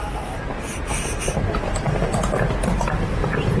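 Outdoor city background noise with indistinct voices of people nearby, becoming more noticeable about halfway through.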